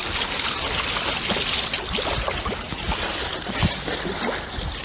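Wind buffeting a phone microphone over the wash of the sea, with a few small clicks.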